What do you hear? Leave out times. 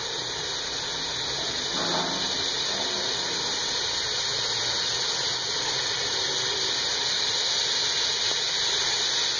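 Chopped onions sizzling steadily in hot oil in a metal pot, with a slotted metal spatula stirring and now and then scraping against the pot. The onions are being fried to a light pink, the first browning stage of the onion base.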